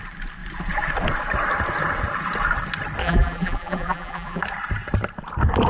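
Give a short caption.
Muffled underwater sound from a camera in its waterproof housing: uneven rushing and gurgling of water as the diver moves, with many scattered clicks.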